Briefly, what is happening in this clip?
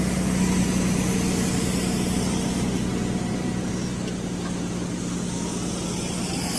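Fendt tractor's diesel engine running steadily as it drives over a maize silage clamp, compacting the chopped maize.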